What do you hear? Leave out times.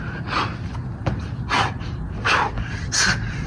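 A man breathing hard and fast from the exertion of doing burpees, gasping and panting.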